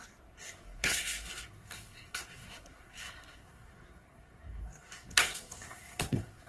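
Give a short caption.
Pages of a paperback manga volume being leafed through, with irregular paper rustles and flicks and the odd soft knock of handling.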